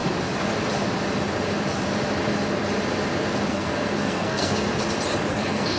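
Scania R500 truck's V8 engine running with a steady drone under road noise, heard from inside the cab as the truck drives. About four and a half seconds in, a higher-pitched rattling joins.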